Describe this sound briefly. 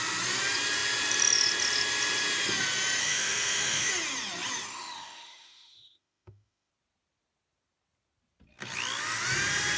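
Corded DeWalt electric drill boring holes into a wall, four separate runs of motor whine. The first two runs are longer and steady; the last two are shorter, with the pitch rising as the trigger is squeezed and falling as it is released.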